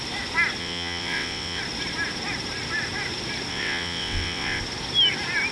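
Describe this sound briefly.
Birds calling.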